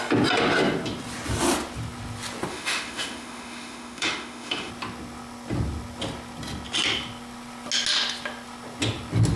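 Scattered metal clicks, knocks and short scrapes as the eye of a new rear leaf spring on a Triumph Spitfire is worked by hand into the suspension's vertical link.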